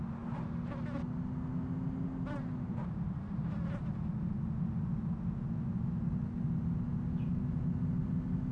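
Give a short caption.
A vehicle's engine running steadily, a low drone with a humming tone whose pitch dips slightly a few times.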